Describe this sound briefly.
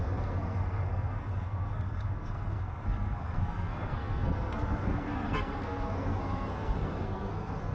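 Steady low hum of vehicle engines and road traffic.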